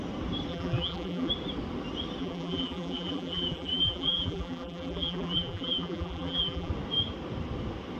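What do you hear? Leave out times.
Alexandrine parakeets giving short, high chirps again and again, often in quick pairs or threes, over a steady low background hum.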